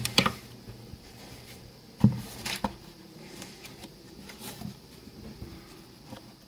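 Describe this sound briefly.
Hands handling a plastic Tenda N304 Wi-Fi router and its plug-in power adapter: a string of knocks, clicks and light rubbing as they are set down and an antenna is turned.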